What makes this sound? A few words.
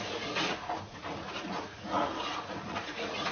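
stirring porridge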